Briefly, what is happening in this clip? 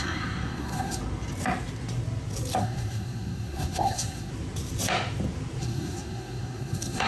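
A kitchen knife cutting through a peeled pear and striking a wooden cutting board: about nine sharp knocks at uneven intervals.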